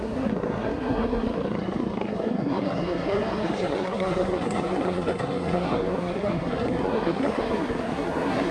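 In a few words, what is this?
engine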